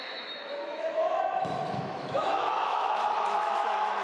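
Players' and spectators' voices shouting in a large echoing sports hall, with a sudden knock of a futsal ball being struck about one and a half seconds in. The shouting grows after the kick.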